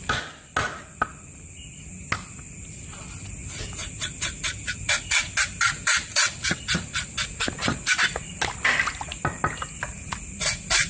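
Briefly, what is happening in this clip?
Knife strokes scraping and knocking against a catfish and a wooden cutting board: scattered sharp knocks.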